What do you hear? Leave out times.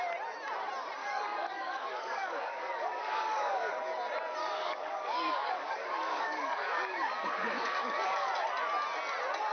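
Crowd of spectators at a track race, many voices talking and calling out at once, overlapping throughout.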